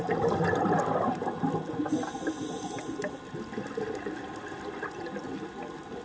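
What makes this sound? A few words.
scuba regulator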